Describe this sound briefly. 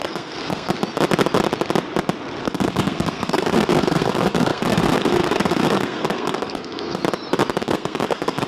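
Fireworks barrage: a dense, continuous run of cracks, pops and bangs from aerial bursts and crackling effects going off one after another without a break.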